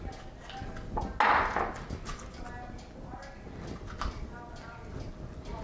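Small knife scraping and cutting the choke out of an artichoke on a wooden cutting board: quiet scraping with light clicks, and one sharp, loud sound about a second in.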